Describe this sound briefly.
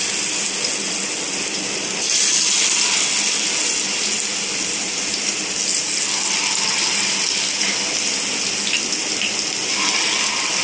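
Pakora batter sizzling in shallow oil on a hot tawa griddle.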